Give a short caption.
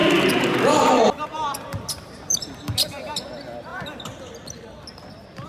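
Courtside sound of a basketball game in an arena hall: the ball bouncing on the hardwood court amid players' and spectators' voices.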